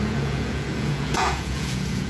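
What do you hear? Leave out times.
Scissors cutting into a cardboard box and its packing tape: a few sharp snips and clicks.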